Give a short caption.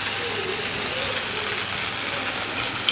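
Ragi dosa batter sizzling on a hot dosa tawa.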